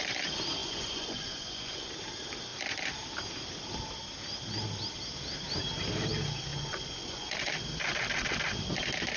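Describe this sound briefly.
Camera shutters firing in rapid bursts. A few single clicks come first.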